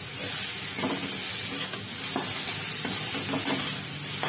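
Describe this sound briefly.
Grated cabbage and carrot stir-frying in a kadhai: a steady sizzle, with a metal spatula scraping and clicking against the pan now and then.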